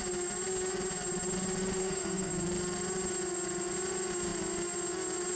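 Diatone Blade 250 quadcopter's electric motors and propellers whining steadily, heard very close up from the onboard camera. A thin high tone sits above the whine. The pitch sags a little about halfway through and then climbs back as the throttle changes.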